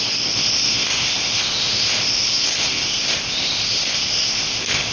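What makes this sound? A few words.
insects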